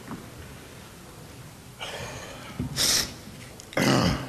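A person's breaths close to a microphone: a faint one about two seconds in, a sharper one about three seconds in, and the loudest about four seconds in.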